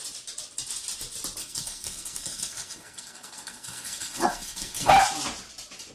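Shetland sheepdogs' claws clicking and scrabbling rapidly on a hardwood floor as they chase. A sheltie barks twice, about four seconds in and again just over half a second later, and the second bark is the loudest.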